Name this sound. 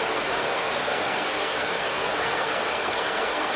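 combine harvester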